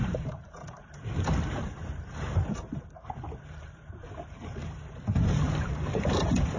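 A small motorboat under way: its motor runs with a steady low hum under scattered knocks and water noise, getting louder about five seconds in.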